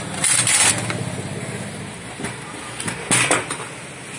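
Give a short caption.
Loose steel sewing-machine parts clinking and rattling as they are sorted in a metal tray.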